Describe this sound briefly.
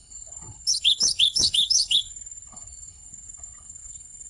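Cinereous tit (gelatik batu) singing.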